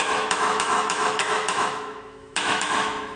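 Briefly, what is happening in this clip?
Hammer striking a steel repair panel clamped with locking pliers to the sill of an Alfa Romeo Giulia 105, shaping it to fit. A few single taps.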